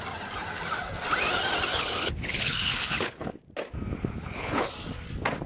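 Radio-controlled truck's motor whining, its pitch gliding up and down as it speeds up and slows, over a low rumble; the sound breaks off abruptly twice near the middle.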